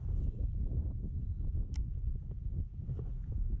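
Wind rumbling steadily on the microphone, with one sharp click about two seconds in.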